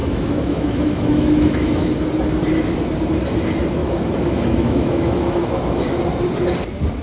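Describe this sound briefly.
London Underground 1973 Stock Piccadilly line train pulling away from a platform: electric traction motors whining and rising slowly in pitch as it accelerates, over the rumble and clatter of its wheels.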